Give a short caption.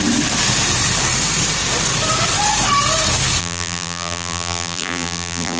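Chickpea curry sizzling as it is fried (bhuna) in its masala in a metal pot, while a metal ladle stirs it.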